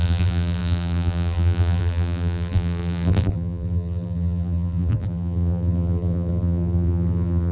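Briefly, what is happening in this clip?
Road traffic passing close by: vehicle engines over a steady low rumble, one of them a motorcycle.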